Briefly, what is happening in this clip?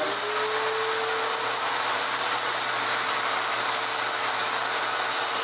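Festool Domino joiner running with its dust extractor connected while cutting a mortise in a walnut leg.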